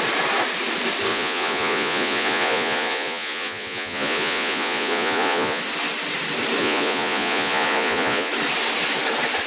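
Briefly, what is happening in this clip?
Electric-motor-driven mini corn sheller (Maksindo PPJ-03) running loud and steady as corn cobs are fed through it, stripping the kernels off the cobs.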